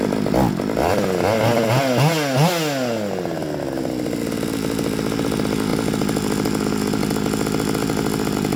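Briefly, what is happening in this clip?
Stihl MS200T two-stroke chainsaw engine running.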